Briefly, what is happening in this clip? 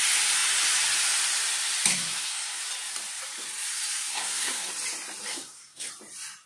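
Water hits the hot oil and spices in a kadhai of potatoes and sizzles loudly at once.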